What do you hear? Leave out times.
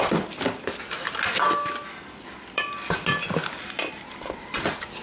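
Portable oxygen canisters with plastic caps clinking and knocking against each other as they are handled and lifted out of a cardboard box.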